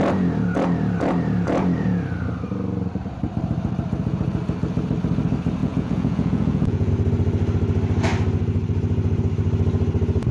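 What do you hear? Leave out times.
Single-cylinder engine of a Yamaha NMAX v1 scooter, built up to 230cc with a JVT cylinder head and JVT exhaust pipe, running loudly and revved up several times.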